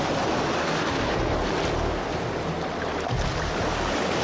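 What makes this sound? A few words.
lake waves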